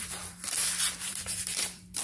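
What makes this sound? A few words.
paper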